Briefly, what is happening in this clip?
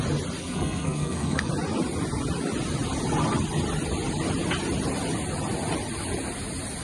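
Pressure-washer lance spraying water onto a foam-covered motorcycle: a steady rushing hiss of spray.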